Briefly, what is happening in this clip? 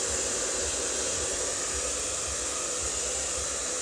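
Handheld hair dryer blowing steadily.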